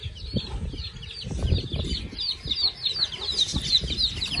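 Backyard chickens clucking, over a continuous run of quick high-pitched peeping calls that gets busier near the end.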